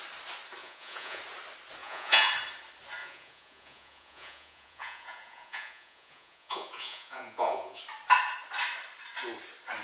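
Camping and survival gear being handled at a rucksack: fabric rustling and hard items knocking together, with one sharp clack about two seconds in.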